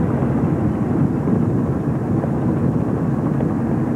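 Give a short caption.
Boat engine running steadily while underway, a constant low drone mixed with water and wind rush.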